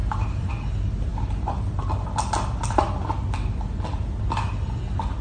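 Golden retriever puppy scrabbling and knocking at a wooden furniture base: irregular sharp clicks and knocks, busiest about one and a half to two and a half seconds in, over a low steady rumble.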